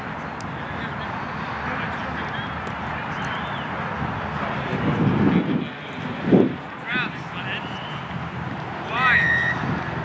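Steady outdoor background hubbub with indistinct shouted calls from players on the rugby pitch, loudest about four and a half to six and a half seconds in and again just before the end.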